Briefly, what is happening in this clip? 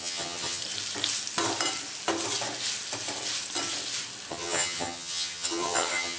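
A slotted metal spatula stirring and scraping a sizzling tempering of curry leaves, green chillies and whole spices in hot oil in a metal kadhai. The hiss of frying runs under repeated scraping strokes, with a few sharp clinks of metal on metal.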